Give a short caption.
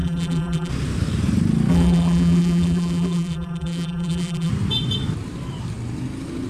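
Street traffic: small motor scooters running past close by.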